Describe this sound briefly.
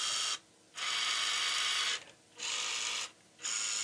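Electric motor and geared drivetrain of a 1/12 scale Rochobby Willys MB RC crawler whining as the throttle is applied in training mode, in low gear. Four runs of a steady whine with short stops between, the first swelling slightly.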